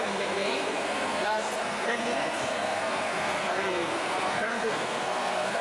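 Whirlpool tub jets churning the water in a steady rush, under indistinct men's voices talking.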